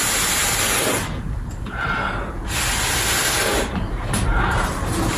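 Breath blown hard through a plastic straw onto wet acrylic paint, three long hissing blows with short pauses for breath between them, spreading the paint in the straw-blow technique.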